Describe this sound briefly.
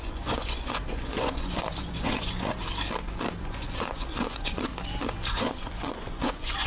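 Hard ice being bitten and crunched between the teeth: a fast, uneven run of sharp cracks and crunches.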